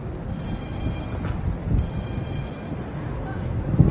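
Shooting-range acoustic signal sounding twice, each a long, steady, high tone about a second long with a pause between. These are the last two of three signals, the archery cue for archers to go to the targets to score and collect arrows. Under it is a steady low background rumble.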